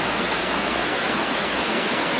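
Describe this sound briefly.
Steady rain falling, an even, unbroken hiss with no separate drops, thunder or other sounds standing out.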